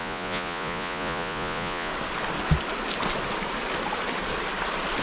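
Steady rush of flowing stream water, with a single soft thump about two and a half seconds in.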